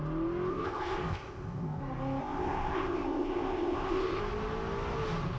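BMW M6 Gran Coupe's twin-turbo V8, tuned and breathing through catless downpipes and a straight-piped exhaust, pulling hard under acceleration with a manual gearbox. The revs climb, drop sharply at an upshift about a second in, climb steadily again, then fall away near the end.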